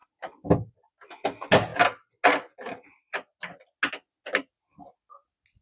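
About a dozen irregular sharp metal clicks and knocks, loudest about two seconds in, as a locknut is worked tight onto the flexible metal conduit connector in the breaker panel's knockout.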